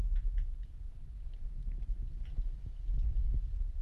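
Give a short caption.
Underwater ambience: a steady low rumble of moving water with irregular short, sharp clicks scattered through it.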